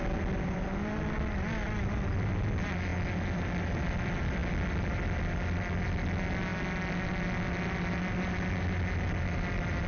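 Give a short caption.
DJI Phantom quadcopter's electric motors and propellers in flight, a loud steady buzzing hum picked up by a camera on the drone itself.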